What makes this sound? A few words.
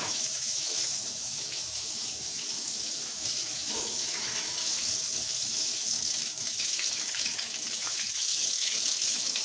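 garden hose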